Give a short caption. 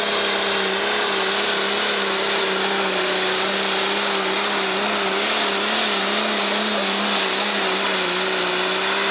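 Turbocharged diesel engine of a pro stock pulling tractor running flat out under full load as it drags a weight-transfer sled; the pitch holds steady with only a slight waver.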